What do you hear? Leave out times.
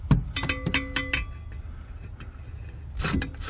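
A few ringing metallic clinks and a knock as a cordless drill is worked into a cramped metal-framed compartment.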